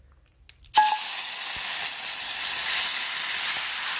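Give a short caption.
Spicy chicken and rice cakes in sauce sizzling in a hot cast-iron pan over a wood-burning camp stove.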